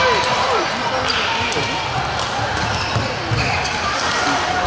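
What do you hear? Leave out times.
Busy badminton hall: court shoes squeaking in short rising and falling squeals on the court floor and sharp racket-on-shuttlecock hits, over a steady background of many voices.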